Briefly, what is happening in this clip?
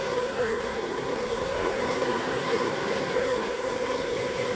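Racing quadcopter's brushless motors and 5x4 props whining as it flies, heard from its onboard camera: a steady buzzing whine of several close pitches that dip and rise together several times as the throttle changes.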